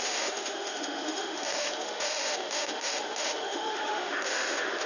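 A series of short, harsh scraping or rubbing strokes, several in a row at irregular intervals.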